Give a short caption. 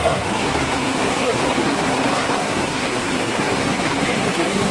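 Shallow rocky mountain stream splashing over stones in a small cascade: a steady, even rush of running water.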